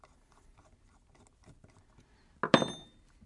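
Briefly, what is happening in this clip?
Small metal clicks and handling noise of a flathead screwdriver backing out the float bowl screws of an S&S Super B carburetor, with loose screws lifted out by hand.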